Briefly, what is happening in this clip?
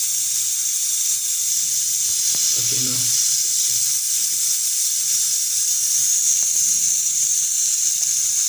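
Olive oil heating in a wok on a gas stove, giving a steady, even sizzling hiss.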